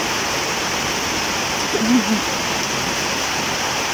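Steady rain falling, an even hiss. A child's voice makes a brief sound about one and a half seconds in.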